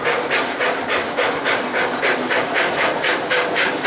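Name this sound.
steam locomotive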